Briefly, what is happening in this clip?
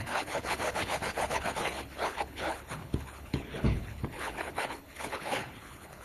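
Scouring sponge scrubbed back and forth over a soapy fabric-covered car headrest: a continuous run of quick, uneven scrubbing strokes.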